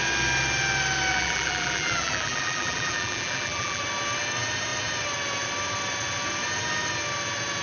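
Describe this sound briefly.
Corded electric drill mounted in a homemade drill-press stand, running with a motor whine whose pitch slowly sinks as it is loaded.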